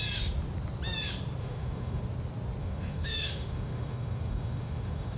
Noyack, NY, USA - Feed the Birds
The birds are friendly, so I recorded them arriving and feeding out of my hands.